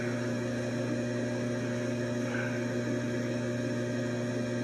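Steady machine hum with several fixed low tones and a constant hiss, unchanging throughout.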